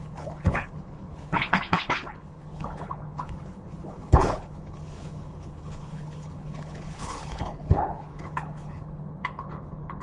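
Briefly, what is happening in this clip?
Irregular knocks, taps and scuffing of hand work on a roof at a brick chimney base.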